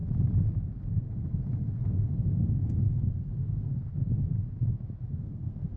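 Wind buffeting an outdoor microphone: a low, gusting rumble that rises and falls.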